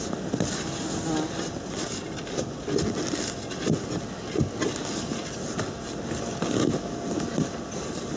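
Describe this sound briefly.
Irregular short knocks and crackles, about fifteen spread unevenly over a quiet background, from someone moving about and handling things on the forest floor.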